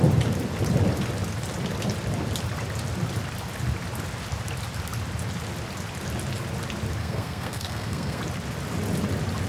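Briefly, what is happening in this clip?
Steady rain falling.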